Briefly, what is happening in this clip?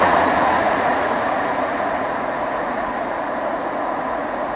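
Freight train's hopper and open wagons rolling along the rails.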